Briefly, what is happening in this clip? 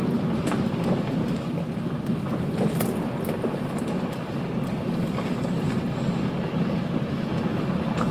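Car rolling slowly along a gravel track, heard from inside the cabin: a steady low rumble of tyres crunching over the stones, with a few sharp ticks of stones.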